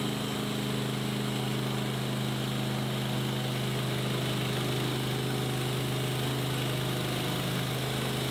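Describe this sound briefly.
Woodland Mills HM130 Max portable band sawmill running under load, its small gas engine running steadily while the band blade saws through an old railroad tie.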